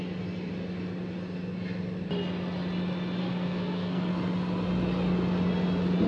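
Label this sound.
mechanical hum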